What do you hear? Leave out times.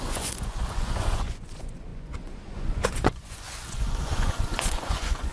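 Wind rushing over the microphone and skis scraping on snow during a fast downhill ski run, with a few sharp knocks.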